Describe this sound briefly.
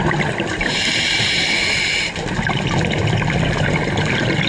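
Scuba diver breathing through a regulator underwater.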